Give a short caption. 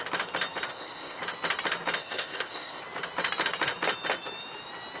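Bosch washing machine's motor whining steadily as it turns the drum, its pitch wavering a little.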